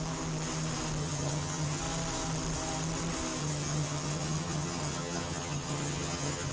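Blade Chroma quadcopter's four electric motors and propellers humming steadily, close to its onboard camera, with the pitch dropping slightly near the end.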